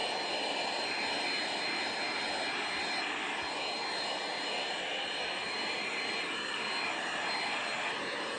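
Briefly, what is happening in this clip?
Vacuum cleaner running steadily, a high, thin whine over its even rush of air.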